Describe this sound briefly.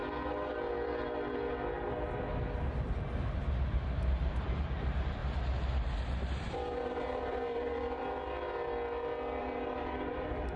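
Union Pacific SD70ACe locomotive's air horn sounding in long chord blasts.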